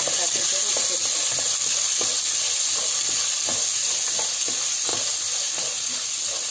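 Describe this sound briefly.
Water-soaked green peas sizzling as they roast in a non-stick pan, with the light scrape and clatter of a wooden spatula stirring them. The sizzle slowly dies down.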